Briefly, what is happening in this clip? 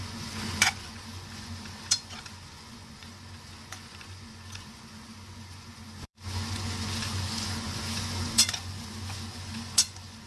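Tomatoes, green chillies and coriander stalks sizzling in a non-stick pan as a metal spatula stirs and scrapes them, with several sharp taps of the spatula against the pan. A steady low hum runs underneath.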